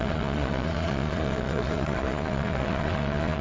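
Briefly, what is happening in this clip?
Wide-body twin-engine jet airliner landing: a steady roar of its engines during touchdown and rollout, with a constant mid-pitched tone.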